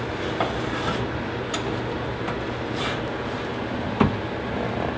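Light ticks and one sharper knock about four seconds in from a ceramic tart dish and metal oven rack, over a steady low hum from the open oven.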